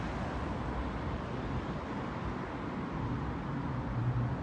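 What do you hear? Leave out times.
Steady road traffic on a busy multi-lane city road.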